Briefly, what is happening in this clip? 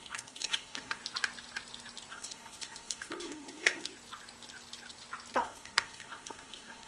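A miniature pinscher chewing and gnawing a piece of raw chicken: a busy, irregular run of small clicks and smacks.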